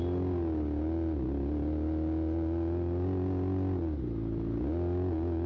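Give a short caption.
Kawasaki ZX-25R's 250 cc inline-four engine running under way at the rider's seat.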